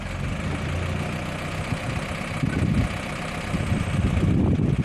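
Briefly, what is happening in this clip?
Willys CJ6 jeep engine running steadily at idle, driving the PTO winch that works the gin pole. Irregular gusts of wind rumble on the microphone.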